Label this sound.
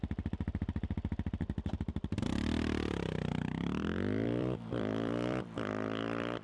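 motorcycle exhaust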